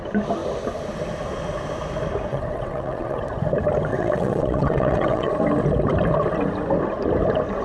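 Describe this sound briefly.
Scuba regulator breathing under water: a hiss on each breath in.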